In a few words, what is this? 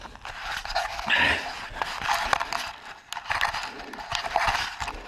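rustling grass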